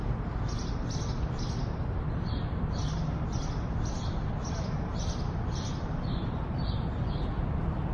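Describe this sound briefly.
Nature ambience.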